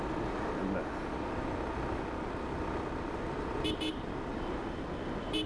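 Bajaj Pulsar 150 motorcycle engine running steadily at riding speed, with two short horn toots about three and a half seconds in.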